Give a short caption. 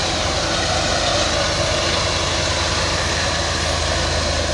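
Pair of GE diesel locomotives at the head of a loaded coal train, approaching with a low steady engine drone that grows slowly louder.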